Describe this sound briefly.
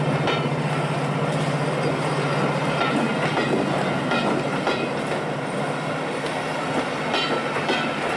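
Passenger coaches rolling past on jointed track with a steady rumble and light clicking from the wheels.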